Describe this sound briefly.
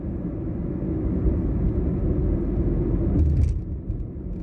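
Car driving.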